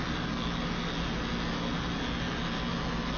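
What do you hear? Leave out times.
Cordless electric dog clipper running with a steady, unbroken hum as it shaves a small dog's coat.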